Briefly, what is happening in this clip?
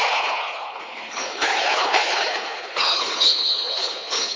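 Squash rally: the ball cracking off rackets and the court walls several times at an irregular pace, each hit echoing in the enclosed court, with high-pitched rubber-soled shoe squeaks on the wooden floor.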